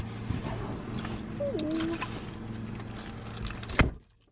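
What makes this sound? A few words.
car engine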